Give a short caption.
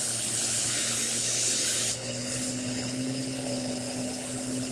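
Bissell upright vacuum cleaner running.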